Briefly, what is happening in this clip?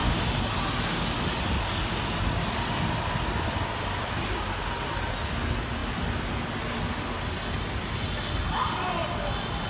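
Busy city street traffic: road vehicles, including a double-decker bus, a van and delivery motor scooters, driving past.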